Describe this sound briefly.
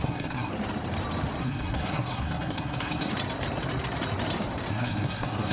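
Wooden roller coaster train clattering up the chain lift hill.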